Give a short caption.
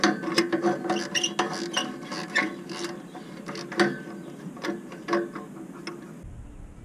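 Wrench ratcheting on exhaust manifold bolts as they are loosened: long runs of quick metallic clicks in spells.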